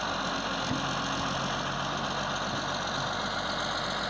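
Diesel engine of a Hyundai Robex wheeled excavator running steadily as the machine digs wet sand from a pit.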